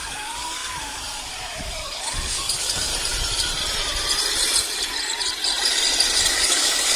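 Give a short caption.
Heng Long 1/16 M41 Walker Bulldog RC tank driving over dirt: the whine of its electric drive motors and gearboxes, rising and falling as it speeds up and slows, with the running noise of its tracks.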